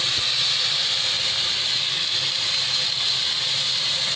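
Chicken and chopped onion frying in hot oil in a metal pot, giving a steady sizzle.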